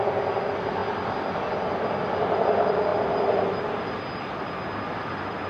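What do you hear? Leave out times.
Sikorsky S-64F Skycrane helicopter's twin turbines and rotor running, with a steady high whine throughout.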